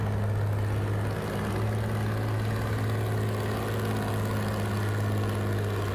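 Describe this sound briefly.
Antique farm tractor engines running hard under load while pulling a weight-transfer sled, in several short stretches that break off suddenly where clips are cut together.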